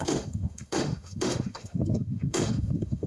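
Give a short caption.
Tarpon surging and striking at the water surface, making irregular sharp slaps and splashes over a low rumble, likely wind on the microphone.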